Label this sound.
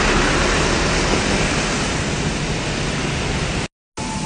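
wind and traffic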